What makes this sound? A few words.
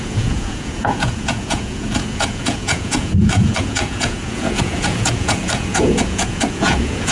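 knife chopping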